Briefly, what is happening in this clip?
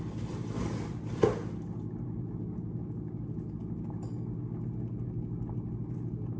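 A steady low hum.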